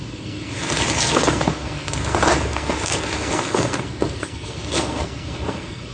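Hands of bananas being snapped and torn off a cut banana stalk: crackling and rustling with a few sharp snaps, the loudest about two seconds in.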